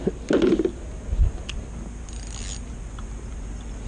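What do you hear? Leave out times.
A few short knocks and thumps on a wooden dock as a person moves about with a fishing rod.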